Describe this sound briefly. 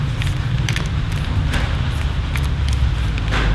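A few scattered light clicks and handling rustles from a Craftsman ratcheting screwdriver being turned over in the hands, over a steady low hum.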